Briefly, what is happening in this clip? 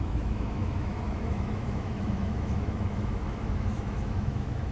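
Steady low hum of a Volvo V60 D5's 2.4-litre five-cylinder diesel idling, heard from inside the cabin.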